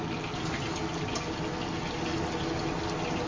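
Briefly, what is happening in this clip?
Giant eel steaks frying in hot oil in a wok: a steady sizzle over a low hum, with light clicks of metal tongs against the wok and the perforated strainer.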